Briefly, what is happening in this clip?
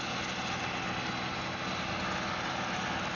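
Claas Jaguar 970 forage harvester chopping maize: its MAN V8 engine runs steadily under load beneath the high whine and hiss of the chopper and crop flow.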